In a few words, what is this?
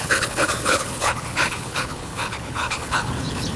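dog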